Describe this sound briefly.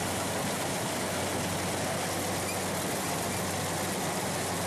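Rice combine harvester running steadily as it harvests: a constant low engine hum under an even mechanical rush.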